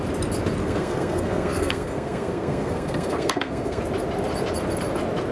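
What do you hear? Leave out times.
Storm wind blowing a hoolie over a moored sailboat: a loud, steady, dense rush, with a few sharp clicks and knocks.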